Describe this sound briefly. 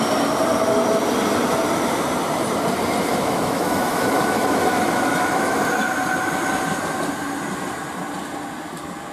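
Southeastern Class 465 Networker electric multiple unit accelerating away: its traction motors give a series of rising whines that climb in pitch step after step, over the rumble of wheels on the rails.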